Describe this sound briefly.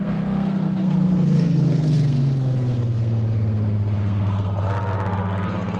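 Supermarine Spitfire's V12 piston engine in a low display pass.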